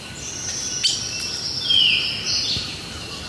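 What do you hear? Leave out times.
Birds singing and calling at fairly low level.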